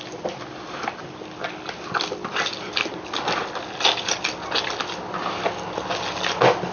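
Soft flour dough for sweet tamales being mixed and worked in a bowl as water is added, giving irregular small wet clicks and crackles. One sharp knock comes about six and a half seconds in.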